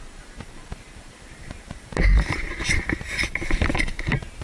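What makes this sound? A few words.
knock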